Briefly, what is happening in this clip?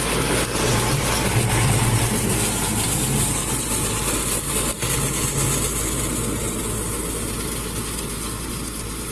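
Massey Ferguson 385 tractor's diesel engine running steadily under load as it pulls a cutter through straw stubble.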